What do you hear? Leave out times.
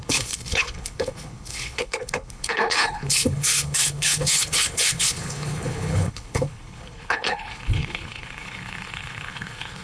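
Aerosol cooking spray hissing in bursts over shrimp in a frying pan.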